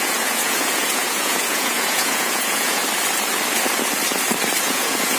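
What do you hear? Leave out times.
Heavy rain pouring down steadily, a dense, even hiss that does not let up.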